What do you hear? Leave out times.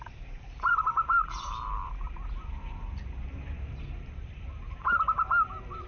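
Zebra dove (perkutut) cooing.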